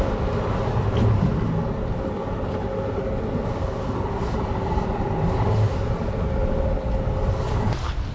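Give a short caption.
Small boat's two-stroke outboard motor running under way.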